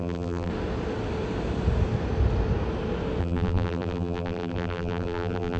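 Jet airliner engines running with a steady drone and a constant mid-pitched hum, the low rumble swelling a few times about one and a half to three and a half seconds in.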